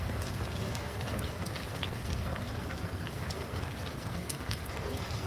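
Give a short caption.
Steady heavy rain from a thunderstorm, with many individual drops tapping on surfaces.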